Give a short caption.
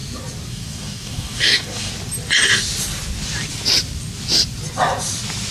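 A small dog held close, sniffing and snorting in about nine short, irregular bursts.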